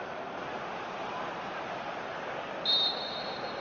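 Steady background noise of the ground, with one short, sharp referee's whistle blast about three seconds in, signalling that the free-kick can be taken.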